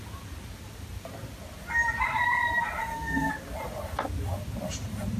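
A rooster crowing once, faint and lasting under two seconds, starting about one and a half seconds in. A little later comes a single sharp click.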